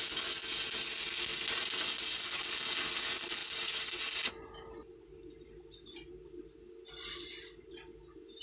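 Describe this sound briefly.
Electric arc welding.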